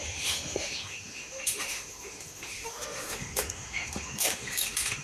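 Scattered light clicks and taps of hands handling wire and a plastic PVC pipe while tying the wire along it, loudest near the end.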